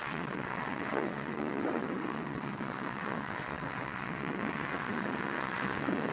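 Steady rushing noise of a distant aircraft, mixed with wind on the microphone.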